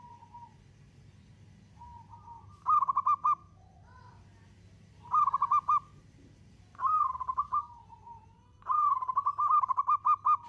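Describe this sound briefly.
Zebra dove (perkutut) singing.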